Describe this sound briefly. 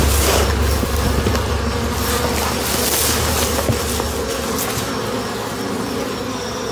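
Honey bees buzzing around an open hive, a faint steady hum.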